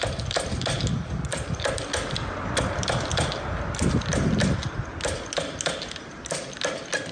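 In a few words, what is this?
gearbox gears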